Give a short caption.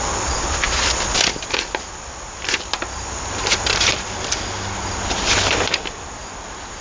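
Crinkling and rustling from handling small plastic seal-kit bags and unfolding a paper instruction sheet on a workbench.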